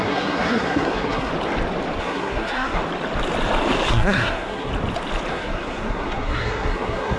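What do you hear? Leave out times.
Shallow river rapids rushing steadily close by.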